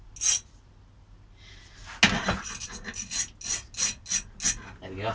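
Hand file rasping the freshly cut end of a small steel bolt to deburr it, so the sharp end won't damage the RC tyres. A few slow strokes come first, then a quicker run of about three strokes a second from about two seconds in.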